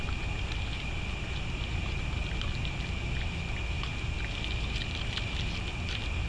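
Raccoon eating close to the microphone: scattered small clicks and crunches as it chews and picks at food in a dish, over a steady low rumble and a continuous high whine.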